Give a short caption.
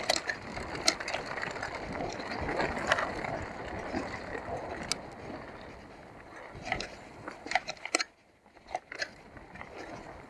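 Mountain bike descending a dirt downhill trail at speed: tyres rolling over dirt while the chain and frame rattle, with frequent sharp clacks over bumps.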